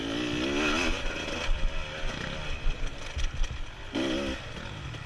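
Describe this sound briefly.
Off-road dirt bike engine revving up and down over and over as the rider works the throttle along a twisting trail, with short throttle-off dips between pulls. Knocks and rattles from the bike over rough ground run under the engine.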